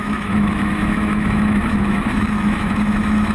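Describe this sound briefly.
Sport motorcycle engine running hard on a racetrack, heard up close at the carbon exhaust muffler, with a rush of wind and road noise.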